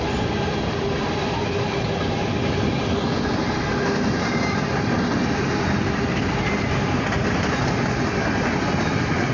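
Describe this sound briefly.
Empty steel coal gondolas of a freight train rolling past close by. Their wheels on the rails make a steady, loud noise with a constant tone running through it.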